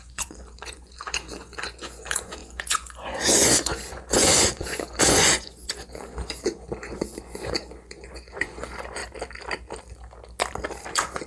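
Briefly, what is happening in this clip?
Close-miked eating: steady chewing of spicy spaghetti with many small wet mouth clicks.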